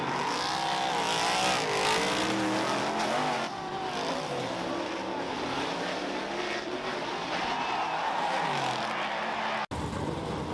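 Superstock speedway cars racing, their V8 engines revving up and down in pitch as they power round the dirt oval and pass. After a short break about nine and a half seconds in, a single nearby engine runs with a deeper sound.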